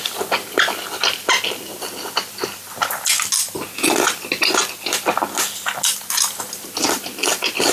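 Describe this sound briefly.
Utensils clicking and clinking against a bowl as the noodle salad is tossed, in an irregular run of small knocks.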